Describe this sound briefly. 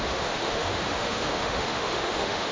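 Steady rain falling on a leaf-thatched roof and dripping from its eaves.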